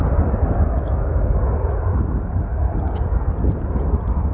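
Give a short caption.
Jet noise from a Boeing 747 freighter's four engines as it rolls along the runway after landing: a steady, loud rush with a heavy low rumble underneath.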